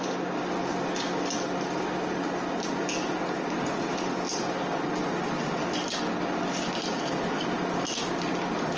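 Kitchen knife slicing into a peeled pineapple, cutting V-shaped grooves to take out its deep-set eyes: short, crisp, wet cuts at irregular intervals over a steady hum.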